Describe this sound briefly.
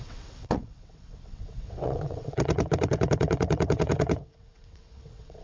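Paintball marker firing.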